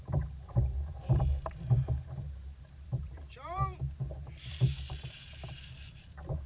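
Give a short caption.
Low rumble of water and wind around a fishing kayak at sea, with frequent small clicks and knocks as a rod and reel are handled.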